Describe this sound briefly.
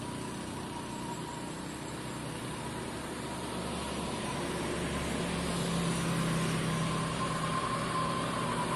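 Road traffic passing on a two-lane road.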